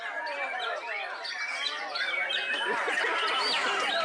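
Many white-rumped shamas (murai batu) singing at once: a dense, unbroken tangle of fast, overlapping whistles and chirps.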